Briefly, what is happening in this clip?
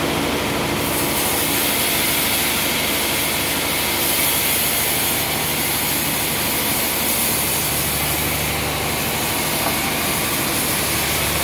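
Sawmill machinery running with a steady engine-like drone.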